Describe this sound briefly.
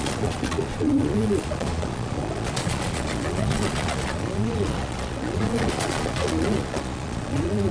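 Domestic pigeons cooing.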